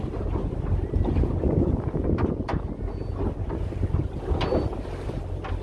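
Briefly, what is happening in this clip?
Motorboat under way, its engine running with a steady low rumble.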